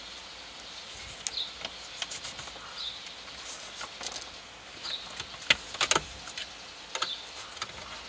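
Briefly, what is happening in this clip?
Plastic pry tool clicking and scraping against the plastic dome light panel of a 2017 Toyota Innova as it is worked under the panel's edge to release the clips.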